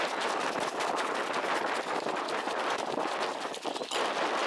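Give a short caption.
Footsteps crunching on a gravel and dirt track: a quick, irregular crackle of many small crunches.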